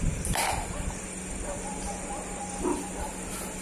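An empty quarter bottle of whisky thrown away, landing with one sharp knock about half a second in. A faint thin steady tone follows for about a second and a half.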